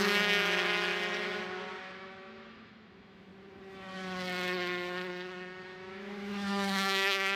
Brands Hatch GP Circuit, West Kingsdown, Longfield, UK - british superbikes 2007 ... 125 practice ...
british superbikes ... 125 practice ... one point stereo mic to minidisk ... time approx ...
April 2007